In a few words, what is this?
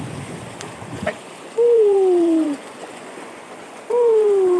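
river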